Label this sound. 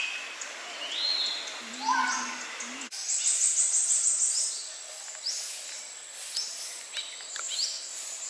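birds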